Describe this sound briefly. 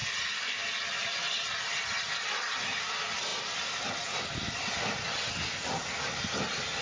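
LNER A1 Pacific No. 60163 Tornado, a three-cylinder steam locomotive, passing close by with a steady hiss of steam escaping at its cylinders.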